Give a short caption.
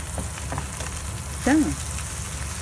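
Chopped toon sprouts beaten with egg hitting hot oil in a nonstick frying pan: a loud sizzle that starts suddenly and keeps frying. A wooden spatula stirs and scrapes through the mixture with light knocks.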